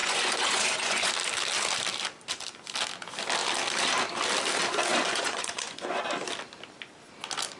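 Clear plastic bag crinkling as hands handle and open a bag of plastic model-kit sprues. The rustling comes in irregular bursts, loudest in the first half, dying down about six and a half seconds in, then a few more rustles near the end.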